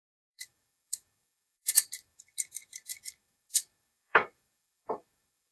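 Wooden toy sound cube with small beads threaded on a rod inside: the beads click against each other and the wood as the cube is tilted, a dozen or so sharp irregular clicks. Then two dull wooden knocks as the block is set down on the stack.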